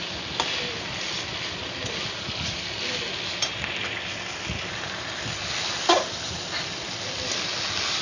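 Sauce-coated pasta sizzling in a steel wok while a spatula stirs and scrapes it, with scattered clicks and one louder knock of the spatula against the pan about six seconds in.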